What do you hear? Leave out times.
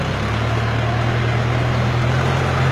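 Ford farm tractor engine running steadily under load while pulling a plough through the soil.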